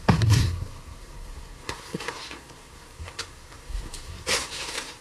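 Paper plates being picked up and stacked on a table: a low knock just after the start, a few light clicks, and a short papery scrape about four and a half seconds in.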